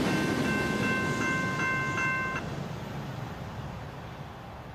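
Level-crossing warning bell ringing over the fading rumble of a passing V/Line VLocity diesel train. The bell cuts off suddenly about two and a half seconds in as the crossing clears, and the train noise dies away.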